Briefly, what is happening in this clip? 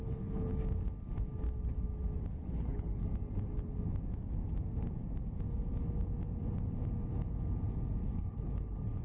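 Airbus A320 cabin noise at a window seat on final approach and landing: steady engine and airflow noise with a steady hum.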